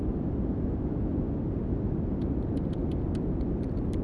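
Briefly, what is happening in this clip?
Steady low rumbling noise.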